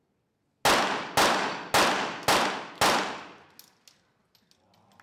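Five .22 Short rapid-fire pistol shots, evenly spaced about half a second apart, each ringing off in a fading echo: one complete five-shot rapid fire series.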